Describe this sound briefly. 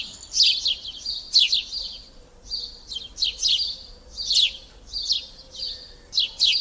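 Small birds chirping.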